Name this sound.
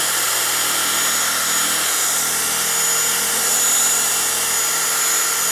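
car polisher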